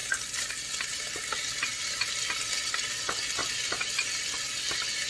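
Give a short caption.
Ground meat sizzling in a frying pan, with a wooden spatula scraping and knocking as it is stirred.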